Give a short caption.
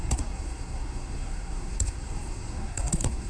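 Typing on a computer keyboard: a few scattered key clicks.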